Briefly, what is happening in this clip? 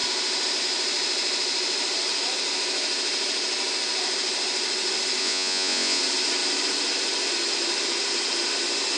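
Air compressor of a JR West EF65 electric locomotive (EF65-1135) running steadily at a standstill.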